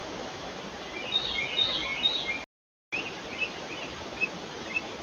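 Carolina wren calling: a quick cluster of high chirps, then after a short dropout in the recording, fainter scattered chirps over a low background hiss.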